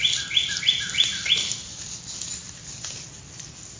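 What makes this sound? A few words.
bird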